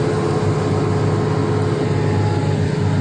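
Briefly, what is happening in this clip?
A Deutz tractor running under PTO load, driving a Tomahawk Teagle 808 bale processor as it chews up a straw bale and blows it out of the chute.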